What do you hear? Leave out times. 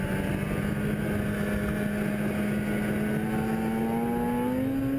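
1997 Arctic Cat ZR 440 snowmobile's two-stroke twin engine running under way, its revs rising and falling repeatedly with the throttle.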